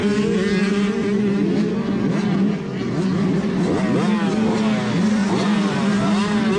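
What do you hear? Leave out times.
A pack of 85cc two-stroke dirt bikes accelerating hard together: a sudden loud burst of engines, one held at a steady high pitch up close while several others rise and fall in pitch as they rev and shift.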